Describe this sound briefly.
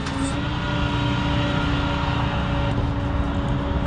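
Tow truck engine idling while ratchet tie-down straps are released, with sharp clicks of the ratchets and clanks of the hook chains against the metal bed.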